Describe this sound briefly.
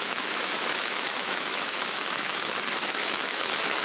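Heavy tropical downpour hissing on the ground and leaves.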